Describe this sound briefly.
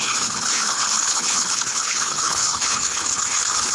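Small plastic toy boat on wheels pushed by hand along a rough concrete wall: a steady grinding of its wheels on the concrete.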